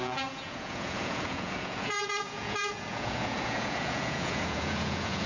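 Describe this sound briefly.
Heavy truck diesel engines pulling away one after another, their low tone shifting as they move off, with repeated truck horn blasts.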